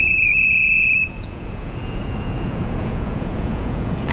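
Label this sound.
whistle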